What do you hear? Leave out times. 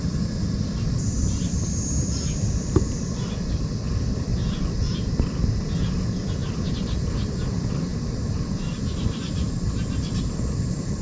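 Insects chirping outdoors.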